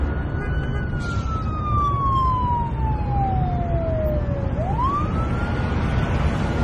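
Emergency vehicle siren wailing in slow sweeps: a long fall in pitch, a quick rise about four and a half seconds in, then another slow fall, over a steady low rumble.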